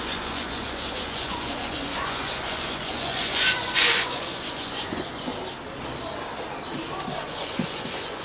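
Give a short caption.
A cloth pad rubbing carnauba paste wax, loading it from the tin and working it over a bare wooden board.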